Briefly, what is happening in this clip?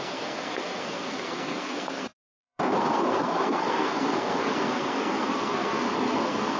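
Steady outdoor background noise of wind and nearby water, an even hiss with no clear single event.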